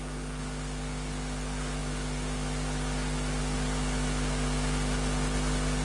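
Steady electrical mains hum with several buzzing overtones over a background hiss, slowly growing louder through the pause.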